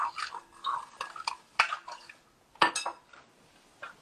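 Spoon stirring a thick oat, chia seed and butter mixture in a bowl, clinking and scraping against the bowl in uneven strokes. The last loud clink comes about three seconds in, then it goes quiet.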